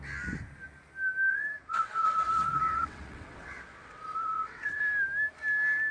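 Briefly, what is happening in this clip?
A series of short, high whistled notes, some wavering and gliding up and down, coming at irregular intervals.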